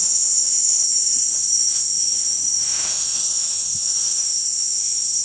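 A steady, high-pitched chorus of insects calling without a break.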